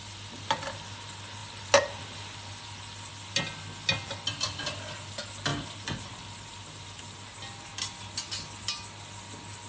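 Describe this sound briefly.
A metal spatula and tongs clink and scrape against a cooking pot as chicken pieces are turned.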